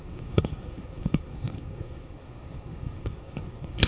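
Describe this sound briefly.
Footsteps and scuffs: a few separate steps.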